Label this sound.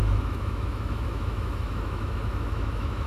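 diesel locomotive engine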